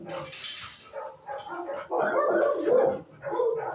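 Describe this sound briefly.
A four-month-old puppy barking and yipping in repeated bursts.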